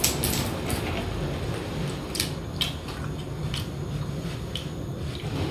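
A pet eating a piece of sweet potato: a scatter of short wet chewing and smacking clicks over a low steady hum.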